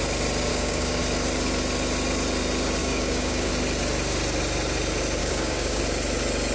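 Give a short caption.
Portable band sawmill's engine running steadily under load while the band blade cuts lengthwise through a tulip poplar log, the sawhead travelling along the cut.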